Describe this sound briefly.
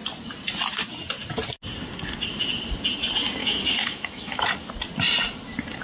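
Forest ambience: a steady high-pitched insect drone, with scattered clicks and rustles of fruit being picked up from dry leaf litter.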